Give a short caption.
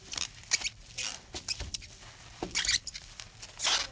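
Plastic bubble wrap crinkling and rustling in irregular bursts as it is pulled off a box by hand.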